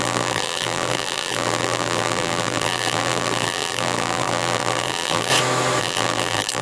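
Suit-trouser wool fabric rustling and sliding in short, separate strokes as hands smooth and position it on a sewing-machine bed, over a steady low hum.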